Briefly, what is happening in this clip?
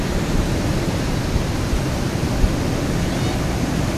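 Sea surf breaking and washing in over a shallow beach: a steady rushing noise, heavy in the low end.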